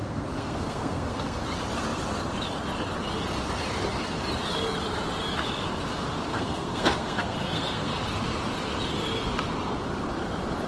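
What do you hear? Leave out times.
Steady rush of river shoals, with a Traxxas TRX-6 6x6 RC crawler's electric motor and gears whining on and off as it crawls over rock, and a couple of sharp knocks.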